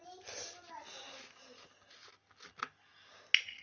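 Handling of a plastic bottle of Rooh Afza syrup, with a short soft girl's voice sound at the start and a sharp click about three and a half seconds in.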